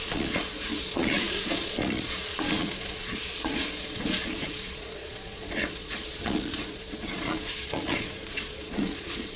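Spatula stirring and scraping a thick onion, garlic and tomato masala in a metal pan, with irregular scrapes and knocks over a steady sizzle of frying. The sound is the masala powders being sautéed with a little water.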